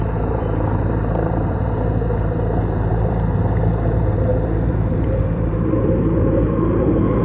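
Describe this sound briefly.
Unlimited hydroplane's Lycoming turbine engine running at speed on a pass.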